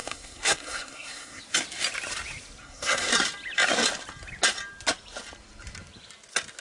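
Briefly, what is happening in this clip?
Steel shovel blade digging a planting hole in dry, stony soil.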